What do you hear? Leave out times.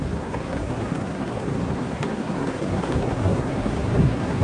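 Wind blowing hard across the microphone: a steady rushing noise with rumbling gusts.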